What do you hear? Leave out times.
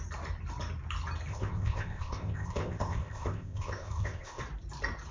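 Dogs lapping water from a bowl one after the other, in quick, steady, repeated laps.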